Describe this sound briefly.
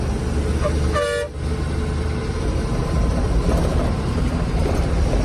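Bus engine and road rumble heard from inside the cabin.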